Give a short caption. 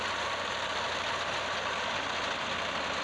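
Diesel engine of an old Al-Ghazi tractor running steadily under load as it drives a front-mounted reaper through standing wheat.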